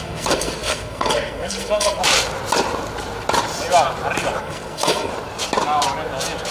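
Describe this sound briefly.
Tennis balls being struck with a racket on a clay court during practice.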